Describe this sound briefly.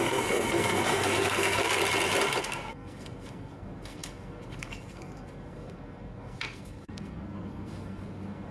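Bench drill press running and its bit cutting through a wooden handle scale laid on the steel blade. There are two drilling passes.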